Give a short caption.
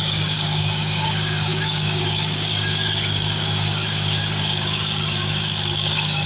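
John Deere tractor's diesel engine running steadily under load as it pulls a disc harrow, with a steady hiss over the engine drone.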